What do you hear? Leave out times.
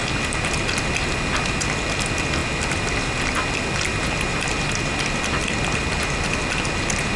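A cat eating chicken broth and meat from a bowl: faint, irregular small wet clicks of its mouth at the food, over a steady faint high whine.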